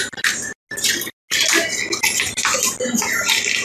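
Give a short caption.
Irregular crackling and crinkling clicks of a plastic sauce packet being squeezed and handled.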